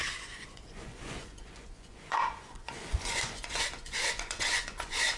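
Handheld spiral cutter twisted on an onion, its blade shaving the onion into spirals with a rhythmic rasping crunch, about three strokes a second, from about two and a half seconds in. A sharp click comes just before.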